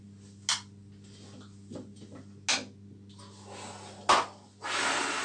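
Sharp clicks of wall light switches being flipped, three times, the loudest about four seconds in, over a steady low mains hum. A steady hiss starts about four and a half seconds in.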